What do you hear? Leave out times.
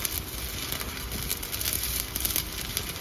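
Stick (shielded metal arc) welding with a 7018 electrode on a vertical 3G plate coupon: the arc crackles and sizzles steadily, with frequent sharp pops.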